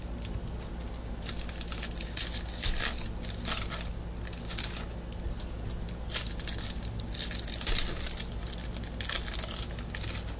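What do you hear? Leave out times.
Foil trading-card pack wrappers being torn open and crumpled, with stacks of cards handled and squared on the table, in scattered short crackles over a low steady hum.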